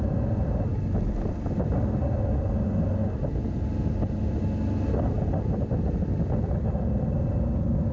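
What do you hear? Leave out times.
Motorcycle engine running steadily under way, heard on board from a camera mounted on the bike, with tyre rumble and wind noise.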